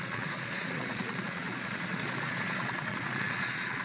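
Boeing CH-47 Chinook's twin turboshaft engines running: a steady high-pitched whine over a dense low noise.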